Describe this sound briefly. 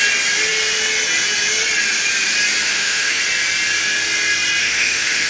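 Falcon X 3-channel RC helicopter's motors and rotors whirring in flight.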